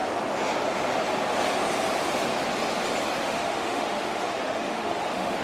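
Train rolling past close by: a steady, loud rush of wheels on rail, with faint high metallic squeaks about four seconds in.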